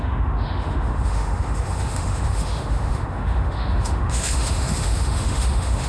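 Outdoor ambience: a steady low rumble of wind on the microphone, with a few faint rustles of tree branches about four seconds in, as a cat leaps off the tree.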